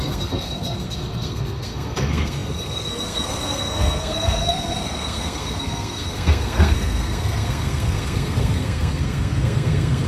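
Hiroshima Electric Railway articulated low-floor tram pulling away, with a low rumble throughout. A thin, steady high wheel squeal lasts until about two-thirds of the way through. Near the middle a motor whine rises in pitch for a couple of seconds, and a few sharp clacks from the wheels on the rails come at the start and again just past the middle.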